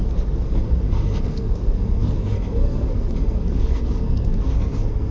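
Pen writing numbers on paper: a run of short, faint scratching strokes over a low steady room hum.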